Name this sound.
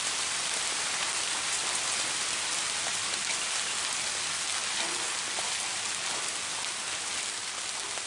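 rain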